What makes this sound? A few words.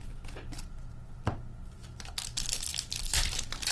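card pack wrapper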